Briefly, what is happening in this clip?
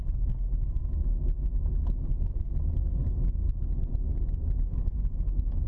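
Steady low rumble of a car driving on an unpaved dirt road, heard from inside the cabin: engine and tyre noise on the gravel surface, unchanging throughout.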